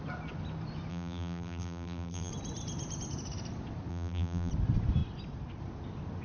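A small songbird singing a rapid, high trill of evenly repeated notes lasting about a second and a half, among scattered short chirps. A brief low rumble comes about four and a half seconds in.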